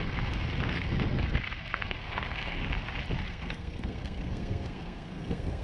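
Wind buffeting the microphone over the crunch and rattle of bicycle tyres rolling on a gravel trail, with scattered small clicks; a little quieter from about one and a half seconds in.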